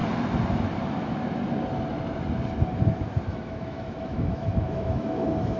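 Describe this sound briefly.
A 1962 Mercedes-Benz classic car drives past.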